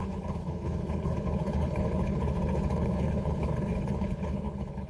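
Car engine idling steadily, with a rapid, even pulsing beat, beginning to fade near the end.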